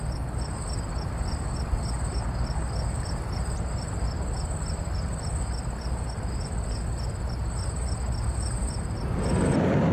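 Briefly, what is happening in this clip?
O-gauge model train rolling past close by, its wheels clicking rapidly over the rail joints with a steady rumble.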